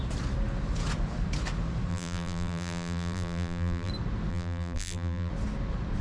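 A camera shutter clicks once, sharply, about four and a half seconds in, over a steady low rumble of city traffic. Faint footsteps tick along at about two a second.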